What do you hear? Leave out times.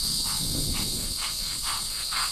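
Insects droning steadily in a summer field, a constant high buzz.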